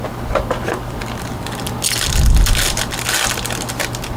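A trading-card pack's wrapper being handled and torn open, crinkling and tearing, faint, with a soft knock about halfway through.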